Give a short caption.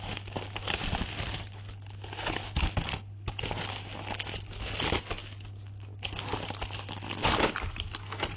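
Cardboard packaging and clear plastic wrap being handled and pulled open: irregular crinkling, rustling and tearing, with a few louder knocks. A steady low hum runs underneath.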